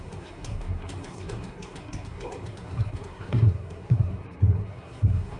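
Footsteps of several people stepping off a raised platform: four low thuds about half a second apart in the second half, with faint clicks and shuffling before them.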